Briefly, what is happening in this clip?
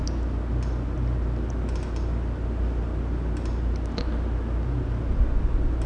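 Computer mouse clicking: scattered single and double clicks over a steady low electrical hum.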